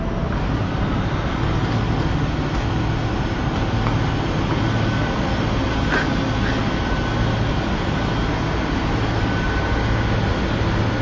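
Steady low hum of a room full of refrigerated vending machines running, with a faint high whine. A soft low pulse comes about once a second from midway, and there are a few light clicks near the start and one about halfway.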